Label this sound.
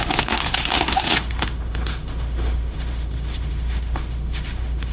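card pack wrapper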